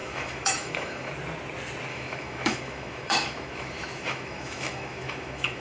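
Scattered light clinks and taps of fingers on a stainless steel plate as rice is mixed by hand. The sharpest clink comes about three seconds in.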